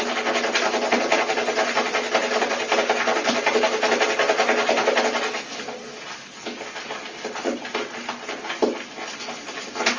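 Shaving brush whisking soap into lather in a shaving bowl: fast, wet, crackly swirling strokes for about six seconds, then quieter, slower strokes with scattered clicks.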